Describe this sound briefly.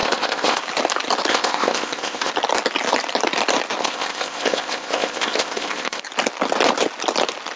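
Steady rain: a dense patter of drops.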